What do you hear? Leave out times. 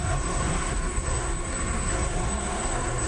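AXN Floater-Jet RC plane's electric motor and pusher propeller running steadily in flight, heard from a GoPro mounted on the plane, with wind rushing over the microphone.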